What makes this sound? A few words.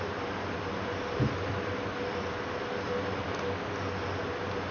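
tarot cards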